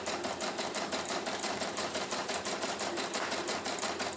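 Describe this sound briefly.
CNY E900 computerised embroidery machine stitching out a design: a rapid, even ticking of needle strokes.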